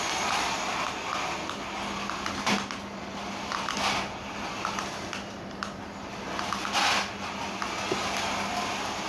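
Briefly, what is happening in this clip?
Toy remote-control car's small electric motor whirring as it drives over a tiled floor.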